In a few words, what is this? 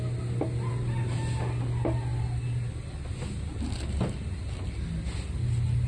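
machine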